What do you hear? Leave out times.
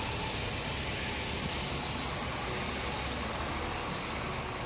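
Road traffic on a busy city street.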